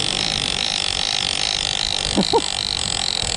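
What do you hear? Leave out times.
Shimano TLD50 lever-drag reel buzzing steadily, with a fast pulsing edge, as a hooked shark pulls line off against a tight drag.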